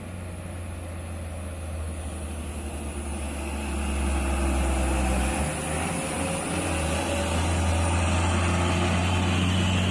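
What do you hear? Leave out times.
Diesel engine of a heavily loaded cargo truck labouring up a hill, its low drone growing louder as it passes close by. After a sudden cut.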